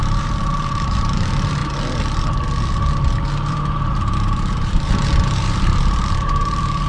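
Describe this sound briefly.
Boat motor running steadily, with a low rumble and a wavering whine.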